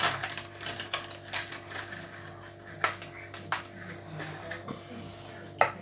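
Scattered light clicks and knocks of small objects being handled, most frequent in the first second and sparser after, over a faint steady hum. A brief voice sound comes just before the end.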